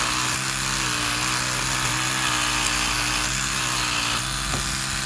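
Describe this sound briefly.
Sonic electric toothbrush buzzing steadily as its head scrubs rust out of the pitting in a Luger P08's steel grip frame.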